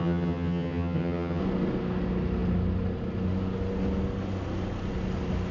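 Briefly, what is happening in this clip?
Motorboat underway: its engine runs steadily with a constant hum, while water rushes past the hull.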